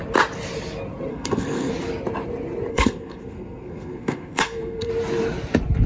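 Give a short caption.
A plastic DVD case is handled and snapped open and shut: about six sharp clicks spread out over the stretch, with softer rustling of the case between them.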